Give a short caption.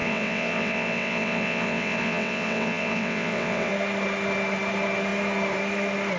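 Countertop blender blending chicken, spinach and water into a shake.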